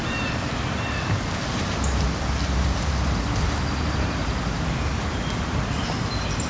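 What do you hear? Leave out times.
Scattered bird chirps over a steady outdoor background hiss, with faint rustling and crackling of pine shavings being worked by hand.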